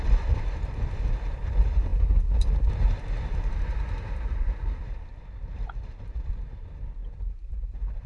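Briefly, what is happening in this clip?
Steady rush of gale wind and sea with wind buffeting the microphone, and a few light knocks.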